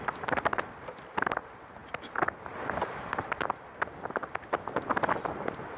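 A Catrike 700 recumbent trike rattling and clicking irregularly in short bursts as it rolls over cracked asphalt, over a low steady rolling noise.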